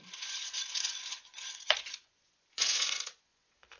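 Wooden letter tiles clattering as they are mixed by hand, with one sharp click about two seconds in and a second short burst of rattling about a second later.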